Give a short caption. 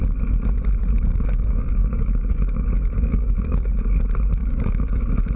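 Steady low rumble of a mountain bike being ridden over a rough dirt and gravel trail, picked up by a camera riding on the bike or rider.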